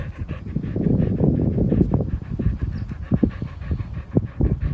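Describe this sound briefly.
Keeshond dog panting rapidly and evenly.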